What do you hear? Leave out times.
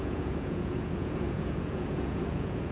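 Steady road and engine noise of a moving vehicle on a highway, heard from inside it.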